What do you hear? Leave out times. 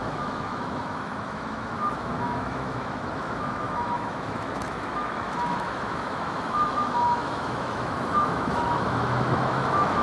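Road and wind noise of a camper van driving, heard from a microphone on its roof.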